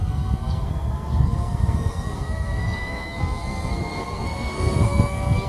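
Kingtech K80G2 model-jet turbine, burning diesel fuel, whining with a pitch that climbs slowly and steadily as it spools up, over a low rumble.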